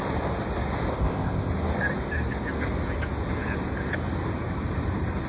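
Steady low rumble and hiss of a freight train's wheels rolling away down the track, with a few faint high chirps about one and a half seconds in.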